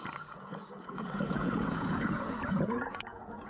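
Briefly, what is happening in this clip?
Scuba diver breathing through a regulator underwater: a hiss of air on each inhale.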